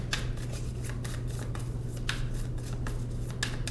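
Tarot deck being shuffled by hand: a quick, irregular run of light card clicks and flicks, over a low steady hum.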